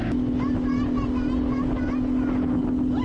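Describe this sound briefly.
Outboard motor of a small aluminium dinghy running steadily at speed, with water rushing past the hull and wind on the microphone. High-pitched voices and laughter come over it at times.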